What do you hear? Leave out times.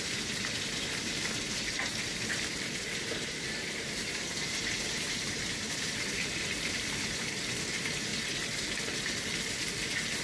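Fish deep-frying in hot oil in an aluminium wok.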